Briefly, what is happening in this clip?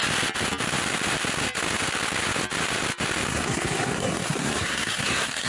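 Ground fountain firework spraying sparks with a steady, loud hiss.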